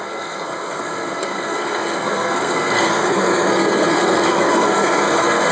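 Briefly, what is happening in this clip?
Taiyo Seiki turret lathe running, a steady mechanical noise with a few faint steady tones.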